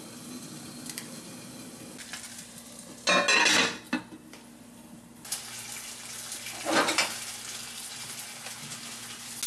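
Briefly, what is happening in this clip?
Food frying in oil in a frying pan. A few knocks and clinks of cookware come first.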